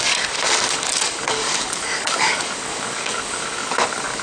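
Scattered light taps and clicks, about ten of them at an uneven pace, as a baby's hands handle a dark hard object; the sharpest click comes about four seconds in.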